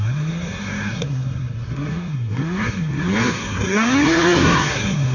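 Kawasaki GPZ550 inline-four motorcycle engine in a quad conversion, revved up and down again and again as the rider works the throttle. It grows louder toward the end as the quad comes closer.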